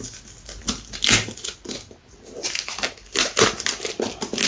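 Seal being torn off an intercom's product box, with crinkling and rustling of the packaging: one sharp rip about a second in, then denser crackling from about halfway.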